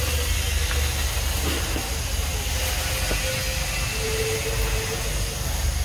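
Steady outdoor background noise: a low rumble under an even hiss, with a couple of faint short whistle-like tones partway through.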